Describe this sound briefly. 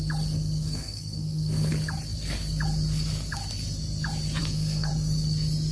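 Night insect chorus in rainforest.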